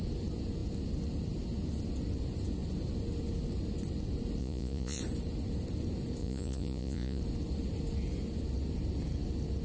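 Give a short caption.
Airliner cabin noise on final approach, heard from a window seat over the wing: a steady low rumble of the jet engines and rushing air with a steady hum, broken by a few brief clicks.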